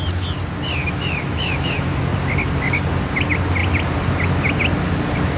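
Small songbird chirping: a long run of short, high chirps, many sliding downward in pitch, over a steady low hum.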